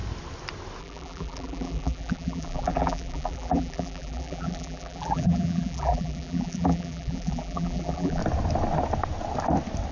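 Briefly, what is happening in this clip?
Underwater sound picked up by a diver's camera: scattered clicks and knocks over a faint, steady hum.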